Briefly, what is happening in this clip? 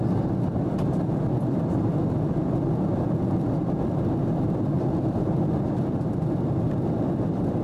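Steady cabin noise of an airliner in flight: a constant low rush of jet engines and airflow, heard inside the cabin.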